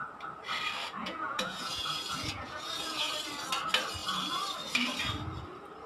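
Steel spoon stirring and scraping against the inside of a steel vessel of cooked mango liquid, in a series of scrapes with a few light clinks.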